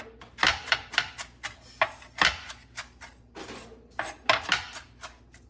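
A kitchen knife chopping pechay (bok choy greens) on a wooden cutting board: a quick, uneven run of knocks of the blade against the board, some strokes much louder than others.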